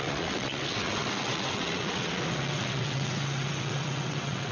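Steady road traffic noise from vehicles passing on the main road, with a low engine drone under the tyre noise.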